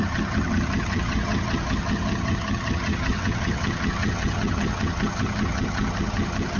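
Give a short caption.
Marine diesel engine running steadily at idle, loud, with a rapid even beat. It is kept running while a block tester checks its coolant for exhaust gases from a suspected head gasket leak.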